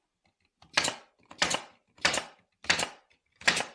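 Craftsman 18-gauge brad nailer firing five times in quick succession, about one shot every two-thirds of a second, driving 1-inch 18-gauge brads into cedar fence pickets to fix a leg to the box side.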